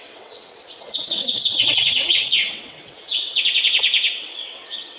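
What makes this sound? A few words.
bird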